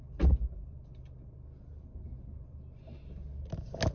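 A car door shuts with a single heavy thud about half a second in, then the car's engine idles with a steady low hum, heard from inside the cabin.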